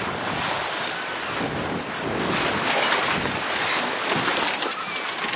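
Sea rushing and splashing along the hull of a small sailing yacht under way in choppy water, with wind buffeting the microphone. It swells louder and gustier about halfway through, with a few sharp buffets.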